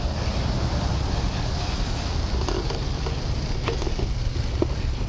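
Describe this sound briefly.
Wind buffeting the microphone of a bicycle-mounted camera while riding on a wet road, a steady low rumble.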